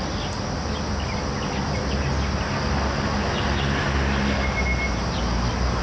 Taomi River, 南投縣埔里鎮桃米里 - Birds singing
Birds singing
Zoom H2n MS+XY
Puli Township, 桃米巷29-6號, 7 October 2015, 06:30